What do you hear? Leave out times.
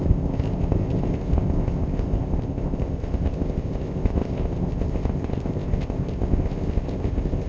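Wind rushing over the camera microphone of a moving road bike, a steady low rumble with scattered light clicks and rattles.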